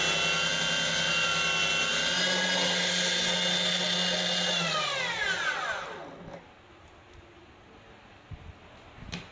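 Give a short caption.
Slow-speed, water-cooled stainless-steel cutoff saw with a fine cutting disc running under load through stainless steel, a steady high whine.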